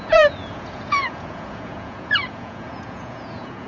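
A woman vocally imitating a dog yelping after being struck: three short, high yelps, each falling in pitch, the first the loudest.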